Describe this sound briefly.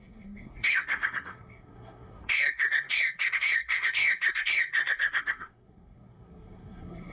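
Grey francolin (teetar) calling: one sharp note, a short burst.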